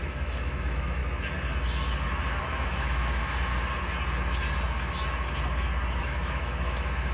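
Spray booth exhaust fan running with a steady low hum and an even rush of air.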